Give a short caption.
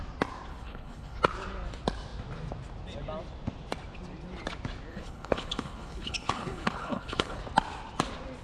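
Pickleball rally: sharp pocks of paddles striking the hollow plastic ball and the ball bouncing on the hard court, in quick irregular succession throughout, with a few brief shouts from players.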